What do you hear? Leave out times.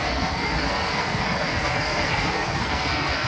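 Flooded waterfall: a steady, loud rush of heavy muddy water pouring over rock ledges into churning rapids, the water running high and under great pressure.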